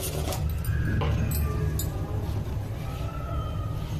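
Curry gravy simmering in an aluminium kadhai on a gas stove: a faint low hum with scattered small pops and clicks.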